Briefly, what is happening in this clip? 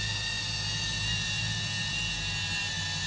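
DJI Avata cinewhoop's ducted propellers whining steadily in a low hover, several high tones over a low hum.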